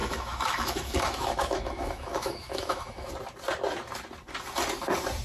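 Small items and packaging being handled: scattered rustles and sharp clicks.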